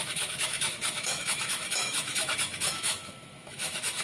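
Fresh carrot being grated on a handheld grater: a fast rasping scrape, about four or five strokes a second, easing off briefly about three seconds in before a few more strokes.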